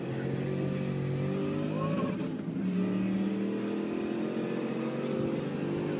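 Turbocharged 2009 Mustang GT's 4.6-litre V8 heard from inside the cabin under acceleration, its pitch climbing slowly, with a short break about two and a half seconds in.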